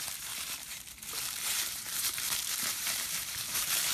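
Plastic bubble wrap crinkling and rustling in the hands as it is unwrapped, with many small crackles; it gets louder about one and a half seconds in.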